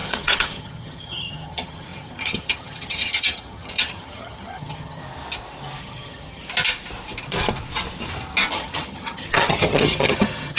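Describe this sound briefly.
Small aluminium chassis parts and the riveted aluminium frame being handled and fitted.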